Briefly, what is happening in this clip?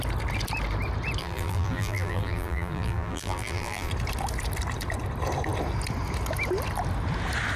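Mute swan cygnets peeping: many short, high chirps scattered throughout, with a few sharp clicks over a steady low rumble.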